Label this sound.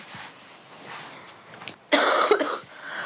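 cough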